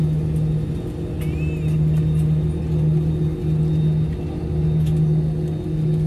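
Airbus A320 cabin noise on the ground after landing: a steady low drone of the engines and airframe, with a hum that swells and dips about once a second.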